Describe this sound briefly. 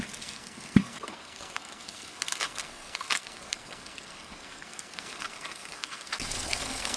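Water running and trickling over rocks from a small spring spout as a metal cooking pot is held in the flow.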